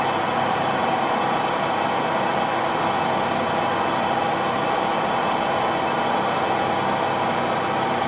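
Gantry CNC drilling machine running while drilling a metal tube sheet: a steady mechanical hum and hiss with a few steady tones, without a beat. A couple of faint short high chirps near the end.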